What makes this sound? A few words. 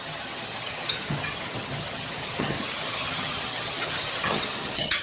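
cutlery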